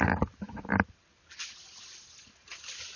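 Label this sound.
human voice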